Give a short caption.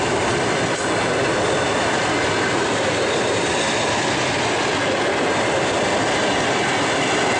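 Passenger coaches of an express train rolling past close by.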